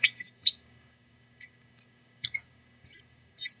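Marker squeaking on a glass lightboard while writing: short, high squeaks, one for each pen stroke, in a quick cluster near the start, a pair midway and a few more near the end.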